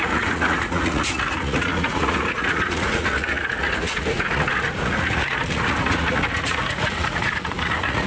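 Concrete mixer's engine running steadily, with a few sharp clicks along the way.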